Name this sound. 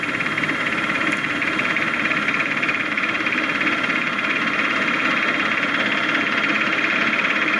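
machine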